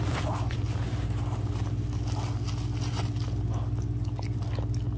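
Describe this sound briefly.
Pomeranian mother licking and chewing at her newborn puppy.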